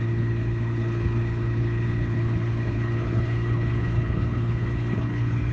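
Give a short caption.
Small tourist boat's engine running steadily under way with a steady droning hum.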